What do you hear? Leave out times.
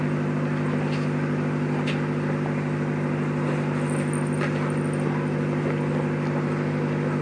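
Steady electric motor hum.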